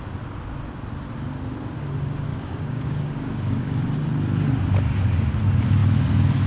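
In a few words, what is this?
vehicle engine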